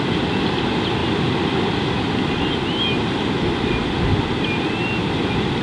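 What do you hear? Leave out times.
Steady outdoor ambience of wind rumble and hiss on the microphone.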